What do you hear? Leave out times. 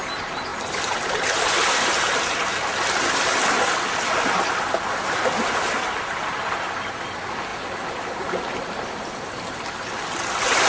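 Ocean surf.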